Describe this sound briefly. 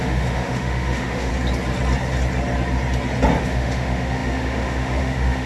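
Steady low machine hum.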